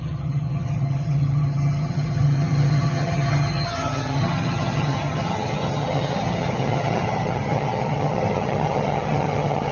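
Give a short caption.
Freight train of double-deck car-carrier wagons passing close by.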